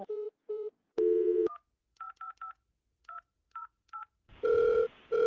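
Telephone line tones: a few short beeps, a brief buzzy tone, then a quick run of touch-tone keypad digits being dialed, followed by two long ringback tones near the end as the call rings through.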